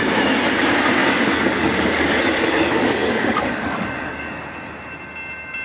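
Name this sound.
steam locomotive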